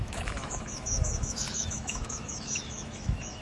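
Birds chirping outdoors, a quick series of short, high notes repeated several times a second, over a low rumble of wind on the microphone.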